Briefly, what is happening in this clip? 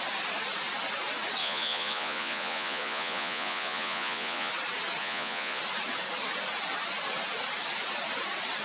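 Steady rushing of a mountain stream.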